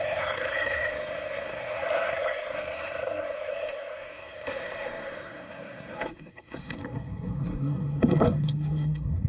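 Cordless drill spinning a 3-inch hole saw through the side of a plastic 5-gallon bucket: a steady motor whine whose pitch sags a little as the saw bites. It stops about six and a half seconds in. A single sharp knock follows near the end.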